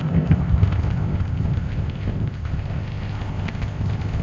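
Strong wind buffeting the microphone in a thunderstorm squall at sea, a steady loud low rumble, with many scattered sharp ticks of raindrops striking.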